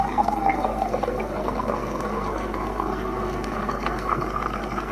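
Boiling water poured from a kettle into a mug over a tea bag, a steady stream whose pitch creeps up as the mug fills, then stops.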